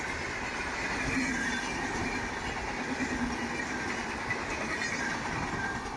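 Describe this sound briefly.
Indian Railways express passenger train of red coaches passing close at speed, its wheels clattering over the rails with a steady rushing noise.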